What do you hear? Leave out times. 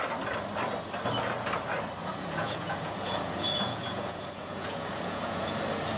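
Komatsu six-cylinder turbo diesel engine of a 1990 Komatsu PC400LC-3 excavator running under load as the machine swings and digs, with hydraulic whine.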